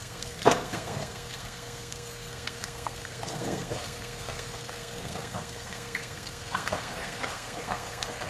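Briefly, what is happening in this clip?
Chorizo and onion frying in a white nonstick pan: a steady sizzle broken by scattered sharp crackles and pops, over a faint steady hum.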